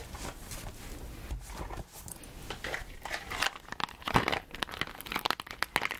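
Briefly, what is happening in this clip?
Chewing gum close to the microphone: a continuous, irregular run of sticky, wet clicks and crackles.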